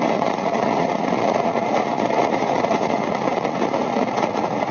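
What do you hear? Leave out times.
A 0 Series Shinkansen running at speed through a tunnel, heard inside the carriage as a loud, steady rumble. A faint whine in it slowly fades and drops a little in pitch.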